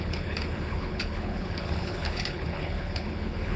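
Irregular clicks from a big-game fishing reel as a hooked tuna is fought on rod and reel, over a steady low rumble.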